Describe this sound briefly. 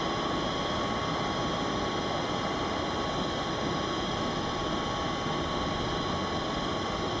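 Steady hum and rush of a railway station platform, with an electric locomotive-hauled train standing at the platform.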